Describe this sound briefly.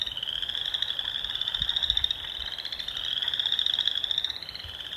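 A chorus of frogs calling.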